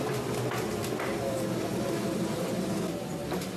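Steady low hum of a large store interior, with a few short sharp clicks or taps, two of them close together about half a second in.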